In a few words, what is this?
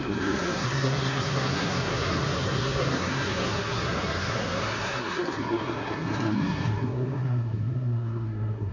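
race car engine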